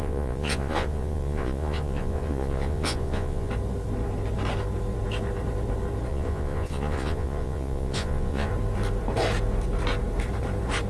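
Rustling, scraping and light clicks of insulated electrical wires being handled and pushed into a plastic junction box, scattered irregularly over a steady low background hum.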